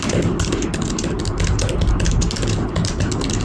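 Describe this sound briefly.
Typing on a physical keyboard attached to a tablet: a continuous quick run of key clicks, with a few louder taps.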